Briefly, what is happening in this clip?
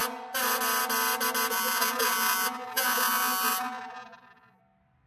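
Fire engine air horn sounded in taps and stutters: a short blast, a longer blast broken by quick stutters, and a final blast. The horn's trumpet is freshly flushed of bug remains and dirt clumps. The sound echoes briefly after it stops.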